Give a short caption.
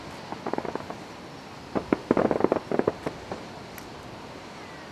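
Fireworks shells bursting in the sky, heard as two runs of rapid popping.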